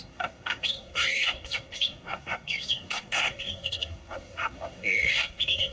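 Javan myna singing: a rapid run of short, sharp chirps and clicks, several a second, mixed with brief whistled notes and one longer whistle about five seconds in.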